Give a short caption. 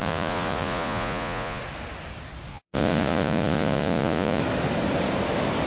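Ocean surf: a steady wash of breaking waves.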